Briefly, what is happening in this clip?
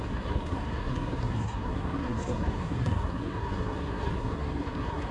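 Wind buffeting a helmet-mounted camera's microphone with tyre and road noise from a bicycle riding at about 27 km/h: a steady low rumble with a faint steady whine.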